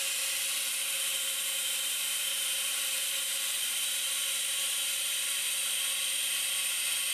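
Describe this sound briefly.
Friction stir welding machine running, its spinning tool in the aluminium seam giving a steady whine with several held tones.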